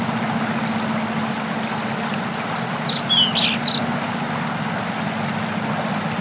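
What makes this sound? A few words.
river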